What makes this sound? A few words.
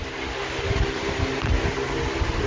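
room tone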